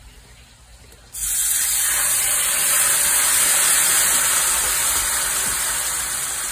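Chicken stock poured into a hot bacon roux in a cast iron skillet, hissing and sizzling loudly as it hits the pan and flashes to steam. The hiss starts suddenly about a second in, holds steady, then eases a little near the end.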